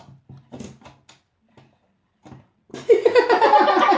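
A few faint scrapes and clicks of a knife cutting into a plastic toy, then two girls laughing loudly from about two and a half seconds in.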